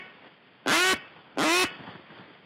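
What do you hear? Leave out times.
Loud, close duck quacking in the hen-mallard style.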